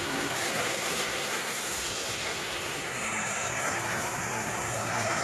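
Sugarcane harvester running as it cuts cane: the engine together with the chopping and the extractor fan blowing trash off the elevator, a loud, steady mechanical drone.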